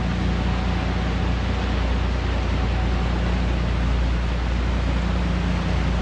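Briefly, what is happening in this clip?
Passenger ferry's engines running steadily at cruising speed, a low hum, under the rushing of the wake churning behind the stern.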